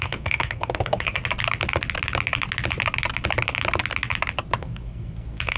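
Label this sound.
mechanical keyboard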